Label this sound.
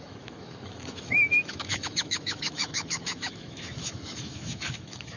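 dog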